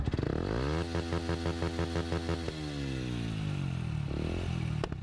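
Yamaha YZF motorcycle engine, fitted with a Devil aftermarket silencer with its baffle removed, revved at full throttle for a sound-level test. The engine climbs in about a second, holds flat-out for under two seconds, then falls away, with one short blip of the throttle near the end. It reads 115 dB at the exhaust.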